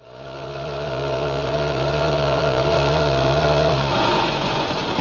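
Boat motor running at a steady pitch. About four seconds in the steady tone stops, leaving a lower, rougher running sound.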